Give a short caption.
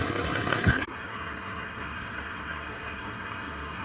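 International WorkStar 7300 truck's diesel engine idling steadily, heard close up at the open engine bay.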